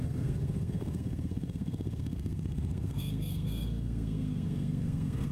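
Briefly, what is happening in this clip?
Motorcycle engines running at low speed in dense street traffic, a steady low rumble.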